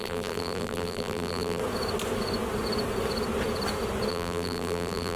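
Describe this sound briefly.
Honey bees buzzing steadily around an open hive, with a few sharp clicks and scrapes scattered through as a hive tool works the wooden frames and boxes.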